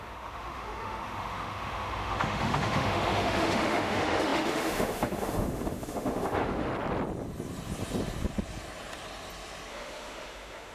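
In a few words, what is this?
diesel locomotive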